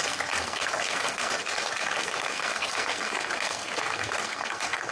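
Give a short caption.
Audience applauding: a few scattered claps.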